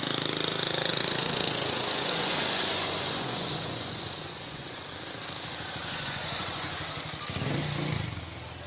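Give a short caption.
Road traffic at a level crossing, mostly motorcycles passing.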